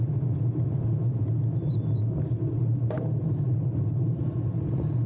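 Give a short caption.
Steady wind rush on the microphone of a bicycle-mounted camera while riding, with the low rumble of tyres on the road.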